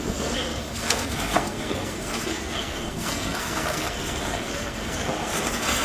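Sielaff reverse vending machine taking in an empty plastic bottle, with a few sharp clicks and knocks about a second in. Near the end comes a brief whirring stretch as it prints the deposit coupon. All of it sits over a steady supermarket background hum.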